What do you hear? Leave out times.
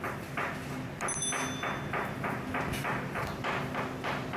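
Hands pressing and patting minced lamb onto a wide flat kebab skewer.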